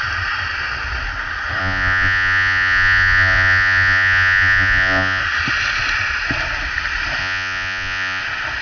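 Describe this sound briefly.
Sliding down a groomed ski slope: snow hissing and scraping under the edges, with wind rumbling on the microphone.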